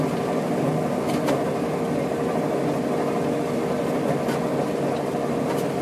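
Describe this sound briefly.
Combine harvester running while cutting wheat, heard from inside its cab.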